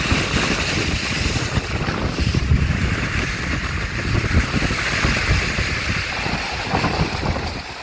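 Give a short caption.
Wind buffeting the microphone in a gusty low rumble, over a steady wash of small waves breaking on a rocky shore.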